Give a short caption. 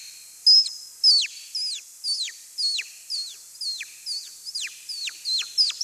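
A human vocal mimic imitating a baby chick.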